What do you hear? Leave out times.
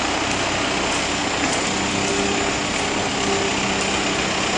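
Diesel engine of a utility truck with an aerial work platform running steadily, with a low hum that comes and goes.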